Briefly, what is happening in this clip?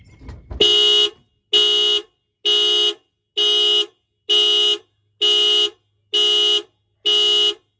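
Nissan Juke's car alarm going off.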